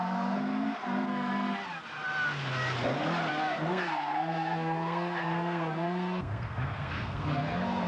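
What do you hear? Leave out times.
Mk1 Ford Escort rally car's 1600cc stage 3 four-cylinder engine at full chatter, revving hard through gear changes so the pitch climbs and drops again and again, with the tyres scrabbling on loose gravel.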